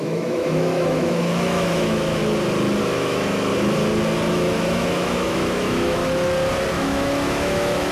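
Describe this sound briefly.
Ford 347 stroker V8 (a 302-based small-block with a 3.4-inch stroke) on an engine dyno, idling steadily at about 1,000 rpm.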